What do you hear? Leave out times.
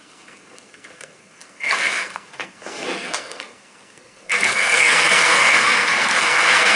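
Clicks and light knocks of model railway wagons being handled and coupled on the track.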